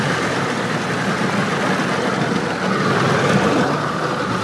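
Suzuki outboard motor running steadily as the small boat moves out over open water, mixed with the rush of water and air.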